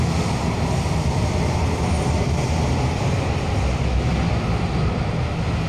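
Steady low rumble and hiss of wheels on track, heard from inside a Kawasaki-CRRC Qingdao Sifang CT251 metro car running through a tunnel.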